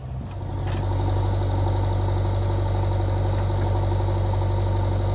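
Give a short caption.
Diesel engines of a JCB 3DX backhoe loader and farm tractors running steadily near idle, a deep even hum.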